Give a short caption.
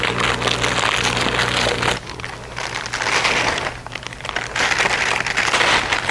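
Crinkling plastic packaging as sleeves of Ritz crackers are opened and the crackers slid into a zip-top plastic bag.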